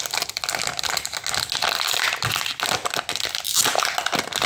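Foil trading-card pack being torn open and pulled apart by hand: irregular crinkling and crackling of the foil wrapper, with one sharper crackle near the end.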